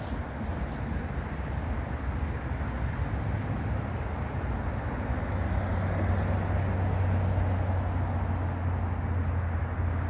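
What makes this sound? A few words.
road traffic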